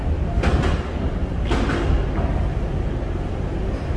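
Steady low rumble of a concrete parking garage, with two short scraping, hissing noises about a second apart.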